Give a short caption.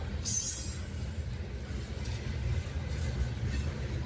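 Covered hopper cars of a long freight train rolling past, a steady low rumble of wheels on rail.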